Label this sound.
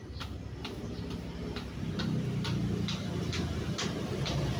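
footsteps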